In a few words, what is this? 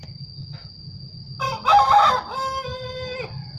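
rooster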